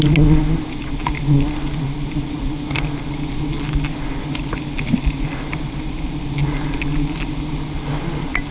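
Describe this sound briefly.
Giant honeybees (Apis dorsata) buzzing steadily in a dense swarm around the comb being cut from the tree, a colony stirred up by the harvest. Sharp taps sound now and then.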